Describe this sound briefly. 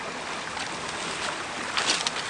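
Small mountain stream running steadily over rocks.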